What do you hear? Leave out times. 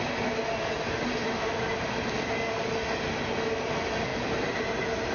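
Empty steel coal hopper cars of a freight train rolling past at speed: a steady, loud rumble and rattle of wheels on rail, with a steady tone from the passing wheels over it.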